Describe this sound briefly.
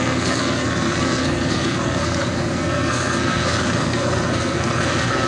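Heavy diesel earthmoving machinery running steadily under load, a continuous engine drone with a held hum.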